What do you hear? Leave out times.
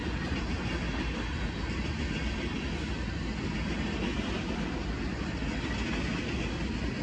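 Freight train cars (tank cars, boxcars and centerbeam flatcars) rolling past: loud, steady noise of steel wheels running on the rails.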